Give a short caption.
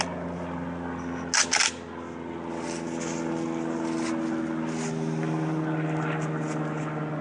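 Gunshots from an AK-pattern Krinkov short-barrelled rifle, loud and echoing.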